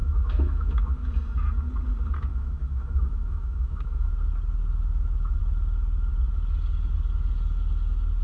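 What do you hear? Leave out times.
Jeep Wrangler engine running steadily at low revs, heard as a loud low rumble through an outside-mounted camera.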